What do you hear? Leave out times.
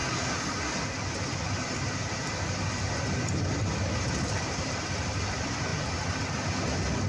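Bus running at speed, heard inside its cabin: a steady, loud drone of engine and road noise.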